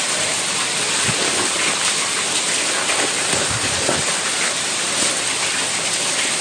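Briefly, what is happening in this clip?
Plastic wrapping crinkling and rustling as hands pull it out of a cardboard box.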